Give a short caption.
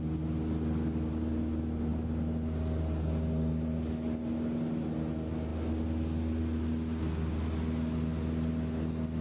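Single-engine light aircraft's piston engine and propeller running steadily, heard inside the cabin during the climb after takeoff, with rushing air noise over it.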